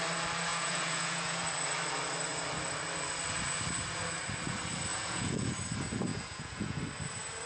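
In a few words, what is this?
hexacopter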